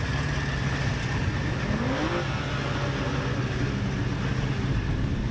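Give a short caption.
Car engine idling steadily, a low, even engine sound throughout.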